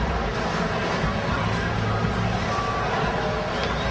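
Busy street at night: a steady mix of traffic rumble and indistinct voices from people on the pavement.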